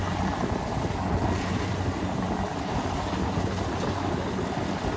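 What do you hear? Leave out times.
Kubota DC-70 rice combine harvester running steadily while it cuts and threshes standing rice.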